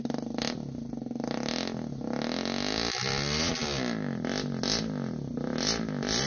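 Hero Karizma XMR 210's single-cylinder engine running through short Akrapovic mini slip-on silencers held by hand onto its dual bend pipes. It is revved up and down several times, the engine note rising and falling with each blip.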